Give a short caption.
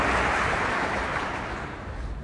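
Large concert-hall audience applauding steadily, welcoming the soloist onto the stage.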